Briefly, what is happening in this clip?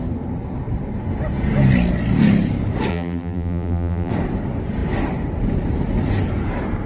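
Car cabin noise while driving: a steady low rumble of engine and tyres on the road.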